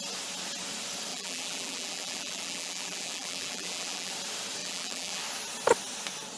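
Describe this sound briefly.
Hot air rework station blowing a steady hiss onto an iPhone 6 logic board to heat the NAND flash chip off.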